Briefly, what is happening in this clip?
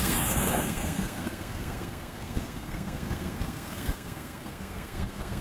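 Wind buffeting the microphone over waves washing against a rock breakwater and running up the sand.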